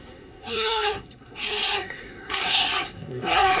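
A cat meowing over and over: four short calls, each under a second long and about a second apart.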